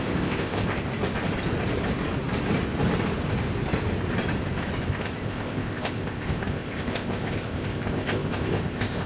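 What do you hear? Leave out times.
Freight train boxcars rolling past: a continuous, even rumble of steel wheels on the rails.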